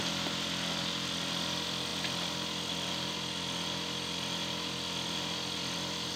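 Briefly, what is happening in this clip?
LG Smart Inverter heat pump outdoor unit running.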